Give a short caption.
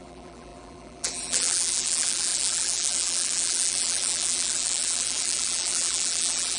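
Handheld 1500 W laser welder firing on 2 mm aluminium sheet in hissing bursts, each starting with a click.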